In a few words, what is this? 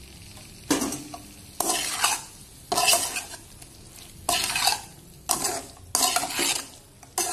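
spatula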